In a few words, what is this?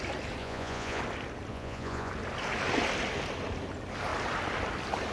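waves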